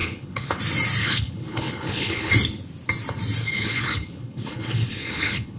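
The 12C27 stainless blade of a French Thiers folding pocket knife is stroked across an oiled Washita stone, a natural Arkansas stone, giving a scratchy hiss on each pass. There are about five strokes, each close to a second long, with short pauses between. This is sharpening at the first angle to thin the steel behind the edge.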